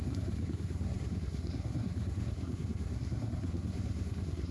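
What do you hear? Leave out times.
Suzuki SV650 V-twin with a carbon M4 exhaust idling steadily.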